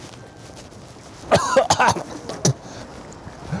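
A man coughing in a short fit: a cluster of coughs about one and a half seconds in, another shortly after, and one more near the end. It is a smoker's cough from COPD.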